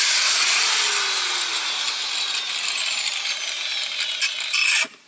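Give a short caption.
Electric angle grinder with an unguarded cut-off wheel cutting into the steel hub of a lawn-tractor wheel: a loud, steady grinding whine.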